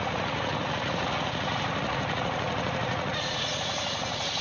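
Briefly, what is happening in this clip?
Large table circular saw ripping teak wood, the blade cutting continuously over a steady low drone from the machine.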